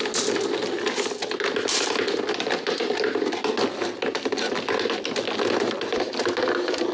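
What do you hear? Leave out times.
Glass marbles clicking and clattering on a working cardboard escalator marble run, riding up the moving steps and rolling down the cardboard track, in a dense, continuous rattle of small clicks.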